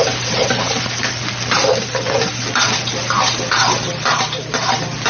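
A metal ladle stirs and scrapes fried rice around a hot frying pan, with a scrape about once a second over a steady sizzle of the rice frying.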